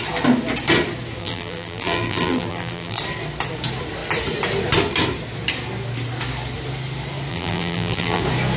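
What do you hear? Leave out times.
Long metal ladles and tongs scraping and clanking repeatedly against metal karahi woks as chicken karahi is stirred, over a steady sizzle of frying.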